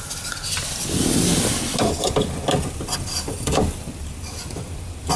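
A Bluetooth OBD-II dongle being handled and pushed into the diagnostic port under the dashboard: rustling, then several sharp plastic clicks and knocks.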